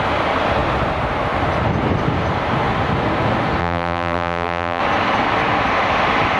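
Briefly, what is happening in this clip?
Airbus A350-1000's Rolls-Royce Trent XWB jet engines running steadily at taxi power as the airliner taxis.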